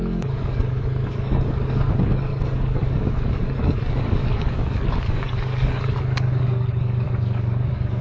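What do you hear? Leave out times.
Side-by-side UTV engine running steadily under load on a rough dirt trail, heard from inside the open cab, with a rough, rattling drone and road noise.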